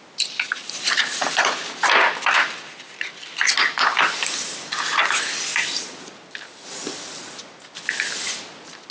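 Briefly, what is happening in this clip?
A sheet of regular origami paper rustling and crinkling in irregular bursts as it is folded in half into a triangle and creased by hand.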